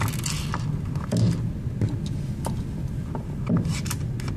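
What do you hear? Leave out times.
Handling noise from reassembling an electric can opener: light clicks, taps and rustles of the plastic housing and cord being fitted together, and a multi-bit screwdriver being picked up, with a few sharper knocks spread through.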